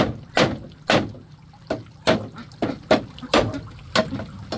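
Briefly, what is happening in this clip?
Machete chopping notches into a green bamboo tube resting on a wooden block.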